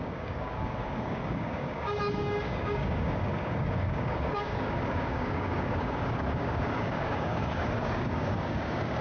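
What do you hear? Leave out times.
Diesel lorries pulling away one after another, their engines running under short air-horn toots a few times.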